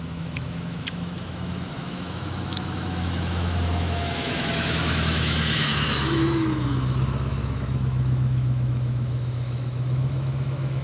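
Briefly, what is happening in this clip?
A motor vehicle engine running with a steady low hum.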